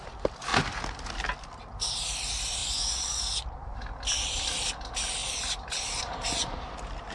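Aerosol spray paint can spraying onto a wall: one long hiss about two seconds in, then a run of shorter hisses with brief gaps.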